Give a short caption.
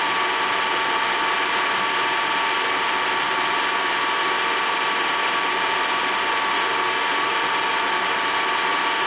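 Tractor driving at steady road speed, heard from inside the cab: constant engine and drivetrain noise with a steady high gear whine.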